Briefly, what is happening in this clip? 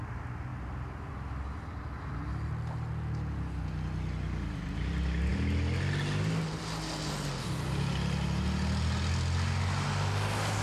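Road traffic.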